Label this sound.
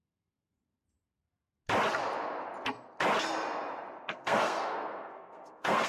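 pistol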